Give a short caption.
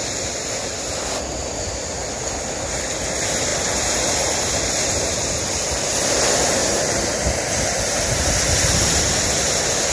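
Small waves washing onto a sand-and-pebble beach, a steady rushing.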